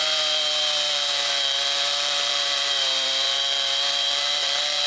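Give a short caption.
Two-stroke Stihl chainsaw running at high revs while ripping lengthwise through a log in a chainsaw mill. The engine note sags and recovers several times as the cut loads it, over a steady high whine.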